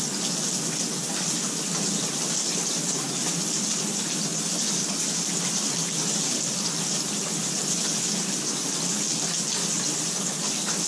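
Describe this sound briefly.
Steady rainfall, a constant hiss with fine crackle of individual drops.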